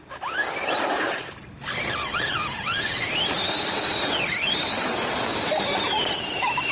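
Brushless electric motor of an RC crawler truck whining as it revs up and down, the pitch rising and falling with the throttle while the tyres spin in mud. It lets off briefly twice in the first two seconds.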